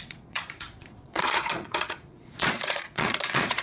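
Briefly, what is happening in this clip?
A hammer repeatedly smashing an aluminium drink can on a concrete floor: dozens of sharp metallic bangs at an uneven pace, with the crunch and crinkle of the flattened can between blows.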